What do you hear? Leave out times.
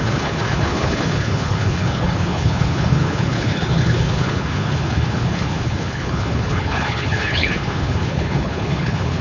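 City street traffic of motorbikes and cars passing, a steady rumble.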